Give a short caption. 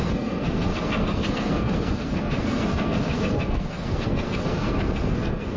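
Adler steam train replica running along the track, heard from its open carriages.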